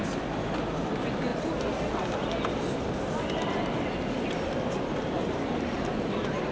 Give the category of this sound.
Soundscapes > Indoors